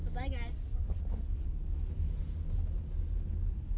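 Steady low road rumble of a car heard from inside the cabin while driving. A child's voice makes a short sound about half a second in.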